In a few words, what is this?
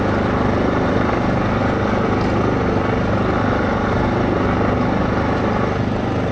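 ATV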